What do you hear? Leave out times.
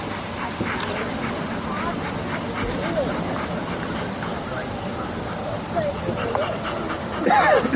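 A dog whining and yipping, with faint voices in the background.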